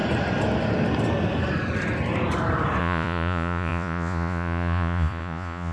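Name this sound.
engine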